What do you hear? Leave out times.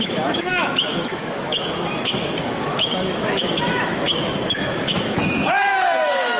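Foil fencers' shoes squeaking and stamping on the piste during footwork and a lunge, over arena crowd noise.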